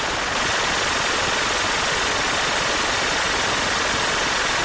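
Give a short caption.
Loud, steady hiss-like noise with a rough, crackling grain and a few faint steady tones within it: the masking noise layer of a subliminal affirmation track, unchanging throughout.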